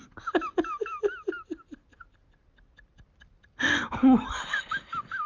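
A woman laughing in a quick run of short 'ha-ha' bursts, then after a pause a louder outburst of voice and laughter near the end that cuts off abruptly.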